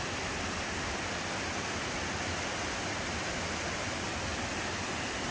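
A waterfall over 30 metres high in full winter spate after a week of rain, water crashing down rock ledges in a steady, loud rush.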